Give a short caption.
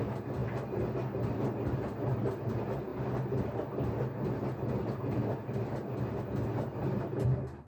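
LG front-loading washing machine running, its motor and drum giving a steady rumble with a fast rattling clatter.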